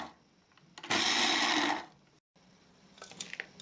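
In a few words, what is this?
blender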